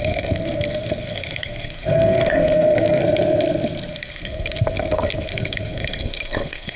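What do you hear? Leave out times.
Underwater sound picked up by a camera in its housing.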